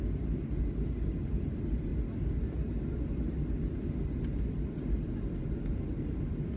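Steady low rumble of an airliner taxiing after landing, heard from inside the passenger cabin.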